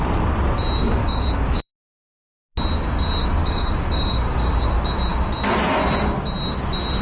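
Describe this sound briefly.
Steady low rumble of a car at low speed or idle at a parking-garage roller-shutter entrance.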